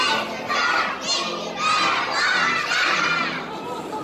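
A group of young children shouting together in high voices, a string of loud shouts one after another that eases off near the end.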